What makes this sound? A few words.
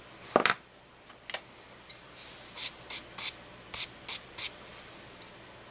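dusting brush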